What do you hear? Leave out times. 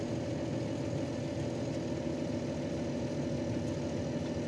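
John Deere 6630 tractor's six-cylinder diesel engine running steadily under load while pulling a Väderstad Rapid 300 seed drill.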